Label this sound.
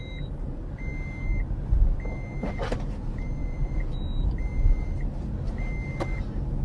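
car chime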